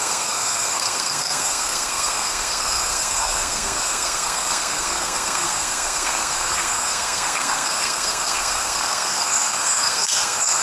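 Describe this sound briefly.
Insects calling steadily in a high, pulsing chorus.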